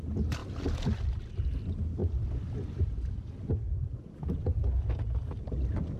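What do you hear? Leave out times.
Wind buffeting the microphone in a heavy, steady low rumble, with choppy water slapping around a kayak.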